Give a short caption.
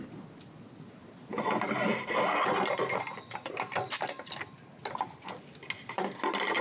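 Shochu poured from a bottle onto a glass heaped with ice, the ice crackling and clinking against the glass, with sharp clinks of glass bottles being handled.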